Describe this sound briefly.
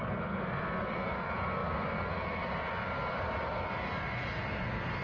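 Ryanair Boeing 737 taking off at full thrust.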